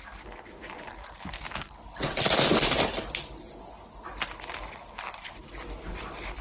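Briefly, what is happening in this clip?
Stuffing being packed by hand into a crocheted head around a plastic rattle insert: soft rustling and scattered small clicks, with the rattle's beads clinking.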